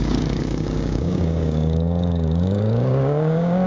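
Honda CB650F inline-four engine idling, then accelerating away from a stop. Its note climbs steadily from about two and a half seconds in.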